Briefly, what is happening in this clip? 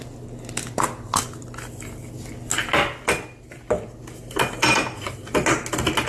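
Hard plastic toy Poké Ball being handled and opened.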